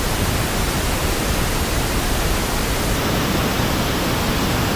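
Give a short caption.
Steady pink-noise test signal.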